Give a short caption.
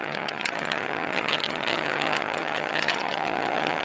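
Resealable plastic bag of soft-plastic fishing worms crinkling as it is handled and opened, a run of quick irregular crackles over a steady background hiss.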